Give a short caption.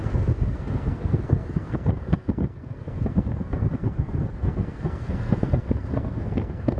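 Wind buffeting the microphone over the roll of longboard wheels on asphalt at downhill speed: a steady rushing noise.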